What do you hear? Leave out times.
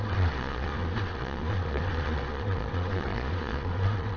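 Steady drone of a road vehicle driving at a constant pace, picked up by a dashcam inside the cab: engine and tyre noise with a strong low hum.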